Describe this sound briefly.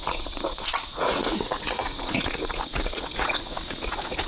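Close-up mouth sounds of eating wide, slippery noodles in chili oil.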